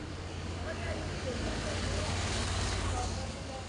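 A road vehicle passing along the street, its rumble and tyre noise swelling to a peak just under three seconds in and then fading away.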